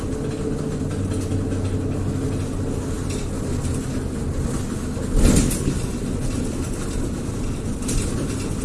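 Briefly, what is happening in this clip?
Inside a MAZ-103 city bus under way.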